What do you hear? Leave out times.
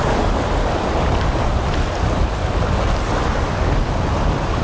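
Sea waves washing over a rocky shoreline, a steady wash that swells and eases, with wind rumbling on the microphone.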